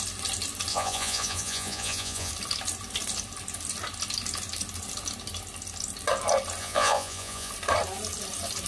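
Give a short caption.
Garlic and sliced onions sizzling in hot oil in an aluminium pot, stirred with a metal ladle that scrapes and knocks against the pot in many short strokes.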